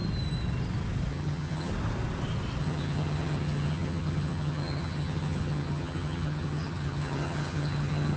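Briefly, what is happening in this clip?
Slow, crowded city traffic heard up close: the low running of a Kymco scooter's engine mixed with the diesel engines of jeepneys and other vehicles crawling alongside. It is a steady mix with no single event standing out.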